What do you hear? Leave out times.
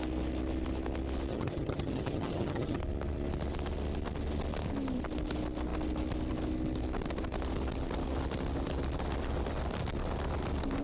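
Kawasaki Ninja 400's parallel-twin engine pulling through the gears.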